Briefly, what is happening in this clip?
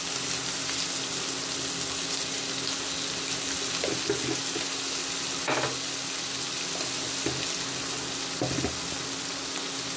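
Boiled potato chunks sizzling in a nonstick frying pan as they are stirred and broken up with a silicone spatula.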